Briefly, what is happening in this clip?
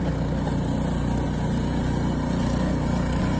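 Two-stage petrol snowblower running steadily at working speed while it clears and throws snow, with a few light clicks.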